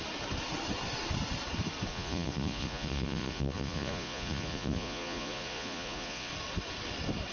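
A dense crowd talking over one another in a steady murmur of voices, over a constant hiss.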